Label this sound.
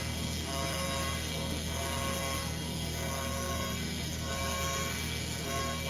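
welding arc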